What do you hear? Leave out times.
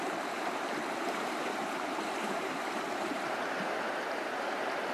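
Creek water rushing steadily.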